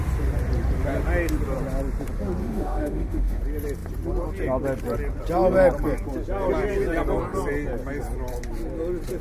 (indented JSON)
{
  "title": "Ristorante 59, (romanlux)",
  "description": "Saluti italiani davanti al ristorante alle 2 di notte... (EDIROL R-09HR)",
  "latitude": "38.12",
  "longitude": "13.36",
  "altitude": "27",
  "timezone": "Europe/Berlin"
}